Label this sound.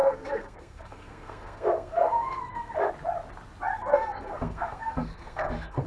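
dog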